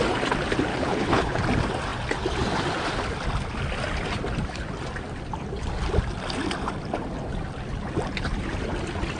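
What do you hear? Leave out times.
Small waves washing against the rocks of a stone jetty, with wind noise on the microphone.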